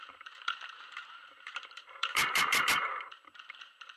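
Paintball marker firing four quick semi-automatic shots about half a second apart in total, loud and close to the microphone, about two thirds of the way through. Faint distant pops from other markers around it.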